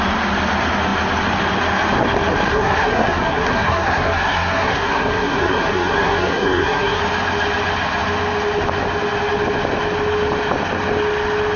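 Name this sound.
locomotive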